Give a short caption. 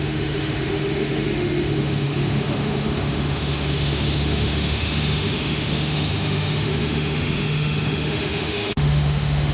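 A vehicle engine running steadily under road and wind hiss.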